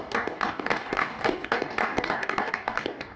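A small group of people applauding, with separate hand claps that thin out and die away about three seconds in.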